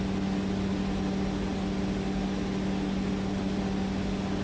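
Steady low hum over a constant hiss of background noise, with no other sound on top.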